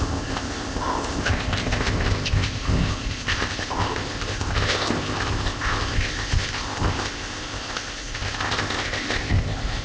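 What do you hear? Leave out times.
Wind buffeting an action-camera microphone on a mountain bike descending a dirt trail, over the rumble of knobby tyres rolling on dry, loose dirt. A few short knocks and clatters from the bike come through as it goes over bumps.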